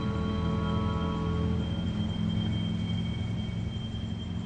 El Maestro, Monte Caseros, Corrientes, Argentina - Tren fantasma
Grabado a medianoche, desde la ventana de un hotel donde me encontraba hospedada por un trabajo temporario, es del 2013. Hasta ahora no tengo una explicación lógica de por qué suena esto de esta manera. Lo llamé tren fantasma porque es lo más verosímil que encontré. Lamento que la ubicación no sea exacta pero no recuerdo el nombre del hotel, igualmente era en el centro del pueblo. 2.0 Zoom H4N mics incorporados
15 January 2013